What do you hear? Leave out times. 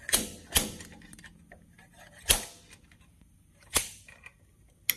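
Small slide hammer jerking against a seized rear axle bearing outer race.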